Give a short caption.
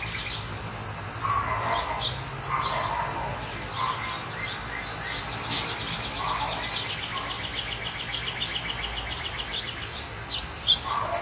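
Evening insect chorus of crickets: a steady high-pitched drone.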